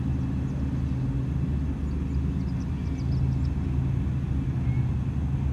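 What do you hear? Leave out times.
Steady low mechanical drone in the background.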